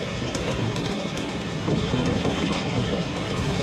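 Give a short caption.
Steady rolling rumble of a water-balanced funicular car running down its steep rails.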